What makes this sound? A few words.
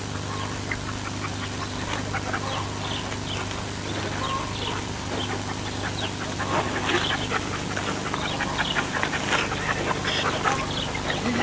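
dog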